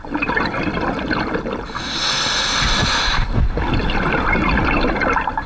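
Underwater scuba breathing through a regulator: exhaled bubbles gurgling, a short steady hiss of inhalation about two seconds in, then another long burst of bubbles.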